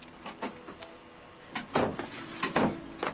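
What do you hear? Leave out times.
Handling noises of a leather boot and a sheet of black rubber sole material being picked up and fitted together: scattered short knocks and rubs.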